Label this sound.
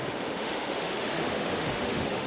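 ocean waves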